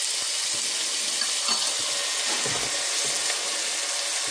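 Pieces of leftover steak sizzling steadily in oil in a nonstick frying pan, with a couple of faint clicks about one and a half seconds in.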